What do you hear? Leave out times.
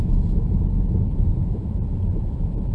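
Car driving, heard from inside the cabin.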